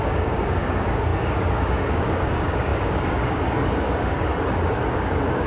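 Inside an MTR Metro-Cammell M-Train (Modernised Train) electric subway car while it runs: a steady, deep rumble of the wheels and running gear.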